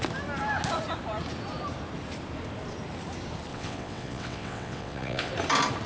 Soundscapes > Urban
Volleybal at park
Young people playing volleyball at Seward Park, they kept failing at spiking but were clearly having fun.
park, field, recording